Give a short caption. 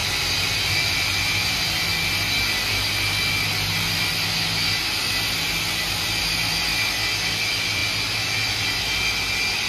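Two electric orbital polishers running steadily with a continuous drone and whine, buffing polish into car paint: the polishing stage before a ceramic coating.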